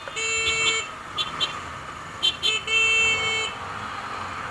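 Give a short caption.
Vehicle horns honking in heavy motorcycle traffic over a steady bed of engine and road noise.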